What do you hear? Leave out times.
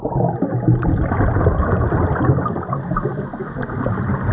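Scuba divers' exhaled bubbles gurgling from their regulators over a continuous rush of water, heard underwater through a camera housing, so it is muffled.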